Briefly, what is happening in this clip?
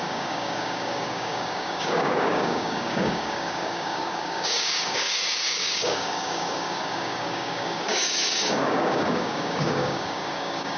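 Tormach 1100MX CNC mill running its program.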